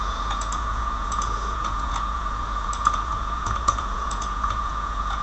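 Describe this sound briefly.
Computer keyboard typing.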